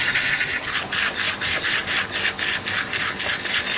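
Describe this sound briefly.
Small brush scrubbing the inside of a wet metal drill housing.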